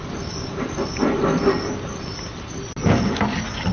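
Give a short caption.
A steel spoon stirring thick sauce in a stainless-steel bowl, scraping and clinking against the metal in quick repeated strokes.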